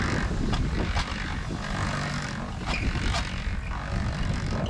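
Wind buffeting the microphone in a steady low rumble, with a few short scrapes.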